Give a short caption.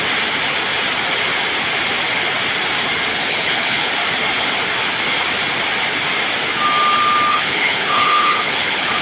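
A steady hiss runs throughout.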